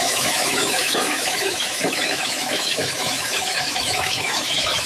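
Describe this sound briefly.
Marinated chicken pieces frying in hot mustard oil in a kadhai over a high flame, a steady sizzling hiss that swells a little now and then.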